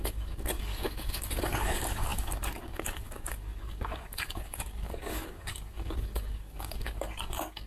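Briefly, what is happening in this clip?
Close-miked chewing and crunching of rice with sambal and raw vegetables, eaten by hand.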